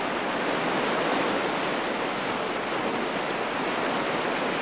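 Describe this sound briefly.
Sea surf washing and foaming over shoreline rocks.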